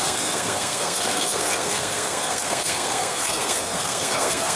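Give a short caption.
Heavy rain pouring onto a wet tiled patio and splashing into puddles: a steady hiss with many small drop ticks.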